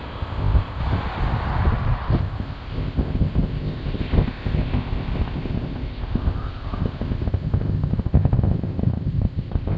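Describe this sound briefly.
Wind buffeting the microphone: a gusty low rumble that rises and falls unevenly.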